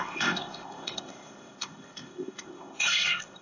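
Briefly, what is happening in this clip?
Metallic clinks and rattles from the steel bars of a bear cage and its feeding contraption as a Hokkaido brown bear (Ezo brown bear) climbs them.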